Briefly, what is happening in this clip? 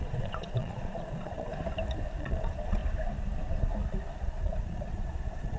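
Scuba diver breathing through a regulator underwater.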